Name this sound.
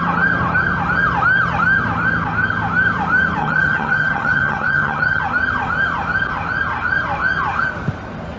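siren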